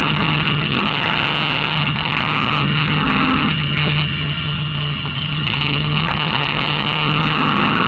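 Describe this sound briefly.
Off-road dirt bike engines running loud, revving up and down over and over, with the pitch rising and falling.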